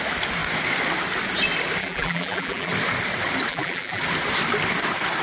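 Small rainforest creek babbling faintly, a steady even rush of water.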